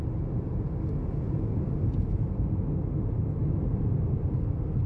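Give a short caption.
A car driving along, its road and engine noise a steady low rumble.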